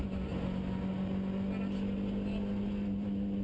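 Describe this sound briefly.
Rally car engine heard from inside the cabin, driven hard along the stage: the revs climb, drop sharply at each gear change and climb again.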